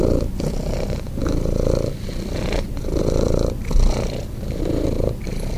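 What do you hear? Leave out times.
Ginger Cornish Rex cat purring loudly while having its head scratched.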